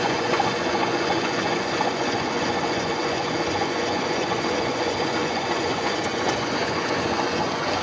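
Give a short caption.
Vertical milling machine cutting into a metal bushing with an end mill: steady machine noise of the spindle and its gearing, with several held tones over the sound of the cut.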